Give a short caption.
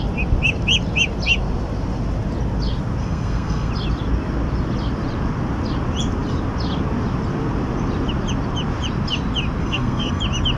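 Muscovy ducklings peeping in quick runs of short, high peeps that come and go several times, over a steady low background noise.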